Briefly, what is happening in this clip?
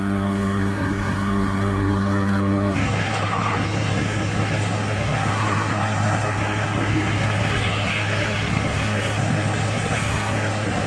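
Corded electric lawn mower running steadily.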